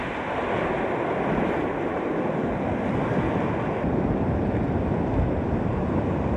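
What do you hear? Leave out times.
Whitewater rapids rushing, heard from a kayak running the river, a dense unbroken noise of water with wind buffeting the microphone.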